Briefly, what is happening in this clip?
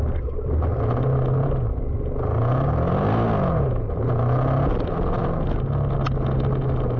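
Honda Africa Twin CRF1000L DCT's parallel-twin engine running while riding off-road.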